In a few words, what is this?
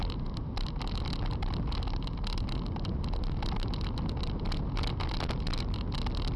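wind noise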